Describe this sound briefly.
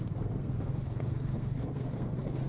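Motorcycle engine running steadily at riding speed, heard from the rider's seat with a constant low hum under road and wind noise.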